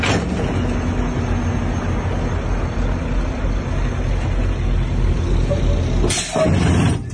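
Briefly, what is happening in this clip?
Semi truck's diesel engine idling with a steady low hum, with a few sharp knocks scattered through.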